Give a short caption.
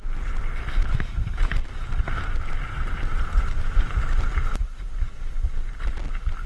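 Wind buffeting the microphone over the rumble and rattle of a mountain bike rolling fast down a dirt and gravel trail.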